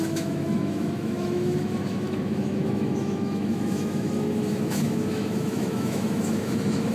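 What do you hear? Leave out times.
JR 719 series electric train accelerating away from a station, heard from inside the passenger car: the motor whine rises steadily in pitch over a steady low rumble, with a few sharp clicks.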